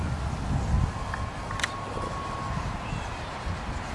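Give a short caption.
Outdoor microphone rumble from wind buffeting a handheld camcorder's microphone, rising and falling, with a few sharp clicks scattered through it.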